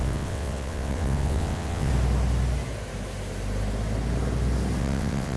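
Canal passenger boat's engine running steadily as the boat travels along the canal, a deep, even drone with a rushing hiss of water and wind over it.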